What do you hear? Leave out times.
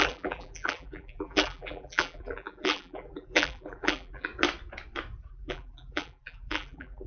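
Close-miked biting and chewing of a white-chocolate-coated Magnum ice cream bar.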